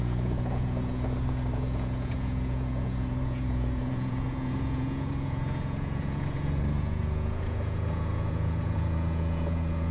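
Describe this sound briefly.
John Deere Gator 825i utility vehicle's three-cylinder gasoline engine running while the vehicle is driven, still cold from a just-completed cold start.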